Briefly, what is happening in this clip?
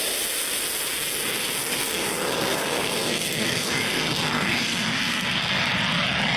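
Jet airplane engine noise: a steady rushing roar with slowly sweeping, phasing bands like an aircraft flying past.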